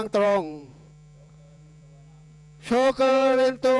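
Race commentator calling a horse race in long, drawn-out phrases: one phrase trails off about half a second in, and another starts about three seconds in. Under it runs a steady electrical hum from the recording, which is all that is heard in the gap between.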